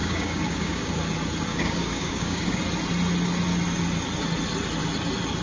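Flatbed tow truck's engine idling, a loud, steady low hum that does not change in pitch.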